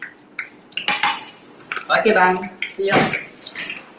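Scattered clinks and knocks of dishes and kitchen items being handled, with a short spoken word near the end.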